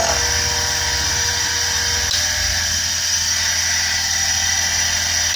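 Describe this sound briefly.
Milling machine end mill cutting into the metal spike of a warhammer head. The cutting noise, with a high ringing tone, comes and goes in passes.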